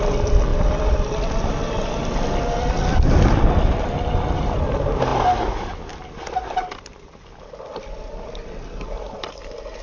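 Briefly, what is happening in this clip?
Bafang BBSHD mid-drive electric motor whining under power over a low rumble.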